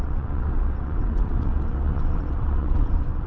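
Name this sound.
car road noise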